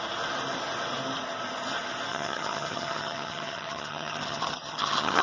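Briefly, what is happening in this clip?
HO scale model train running with a steady motor whir as it approaches.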